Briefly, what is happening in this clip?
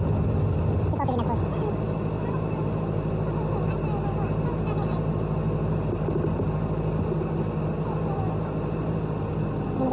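Steady low drone of car and motorcycle engines in slow city street traffic, heard from inside the car, with a few brief sounds over it.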